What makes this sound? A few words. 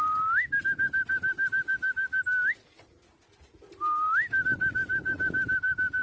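whistle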